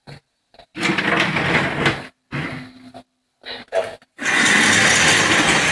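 P-SB7 spirit box sweeping through radio stations: choppy bursts of static that start and stop abruptly, with a few short clicks at first and the longest, loudest burst lasting nearly two seconds about four and a half seconds in.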